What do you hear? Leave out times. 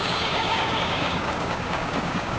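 20 hp Aultman-Taylor steam engine running steadily under belt load, with a regular rhythmic beat.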